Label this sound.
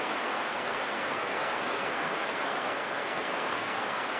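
river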